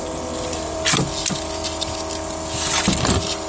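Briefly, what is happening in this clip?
Steady mechanical hum under scattered sharp slaps and knocks as the wet cast net and the fish caught in it hit the plastic-covered boat deck.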